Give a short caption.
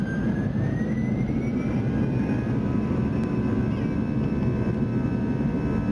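Airbus A319's jet engines heard from inside the cabin.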